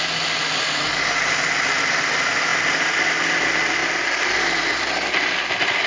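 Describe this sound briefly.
Countertop blender running steadily at full speed while vegetable oil is streamed in through the lid, emulsifying a mustard vinaigrette.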